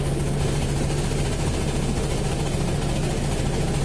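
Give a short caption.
A riverboat's engine running steadily at one unchanging pitch, heard from on board, under a constant broad hiss.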